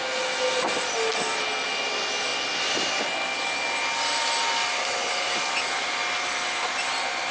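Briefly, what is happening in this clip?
Steady hum of shop machinery, several tones held at a constant pitch, with a few sharp clicks and taps scattered through.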